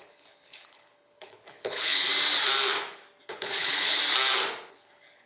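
Cordless drill running on the screws of a layup frame in two short runs of about a second each, with a few light handling clicks before them.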